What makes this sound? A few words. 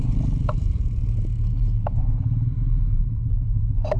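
motorcycle engine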